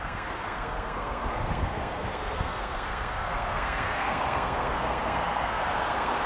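Wind and road noise on a motorcycle helmet camera beside highway traffic, a steady rushing that swells over the first few seconds and then holds.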